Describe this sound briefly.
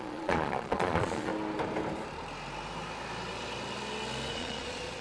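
Mack LE front-loader garbage truck working a Curotto-Can automated arm: the diesel engine revs under hydraulic load with a whining pump while carts are lifted and dumped.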